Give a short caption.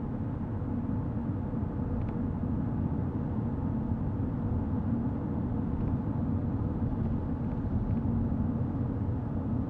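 Car driving along: a steady low rumble of tyres and engine that does not change.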